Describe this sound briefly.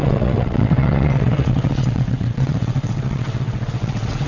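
Steady low rumble of riding fast down a forest trail: wind and trail noise on a camera carried by the rider.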